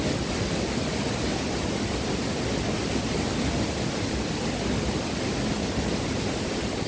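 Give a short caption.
Fast, shallow river water rushing over a rock lip at the top of a waterfall, close to the microphone.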